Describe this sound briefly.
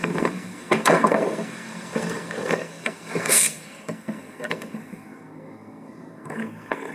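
Handfuls of fresh turmeric rhizomes dropped into a plastic basket.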